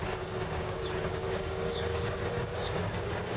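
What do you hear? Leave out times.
1955 Chevrolet 3100 half-ton pickup driving, heard from inside the cab: steady engine and road noise with a whine that rises in pitch several times as the truck gathers speed.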